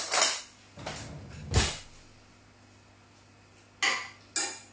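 A utensil scraping through cooked quinoa in a saucepan, with a sharp knock against the pot about two seconds in, then two short scrapes near the end.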